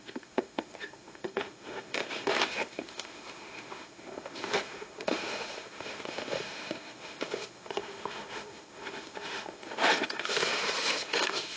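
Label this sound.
packaging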